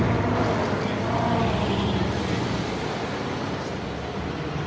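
Bugatti Veyron 16.4 Pur Sang's quad-turbocharged W16 engine running at low speed in street traffic, a steady low engine note with surrounding traffic noise.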